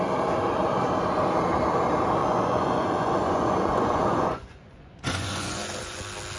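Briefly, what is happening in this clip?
A hammer strikes a bolt extractor on a seized, rusted turbo stud a few times in quick succession.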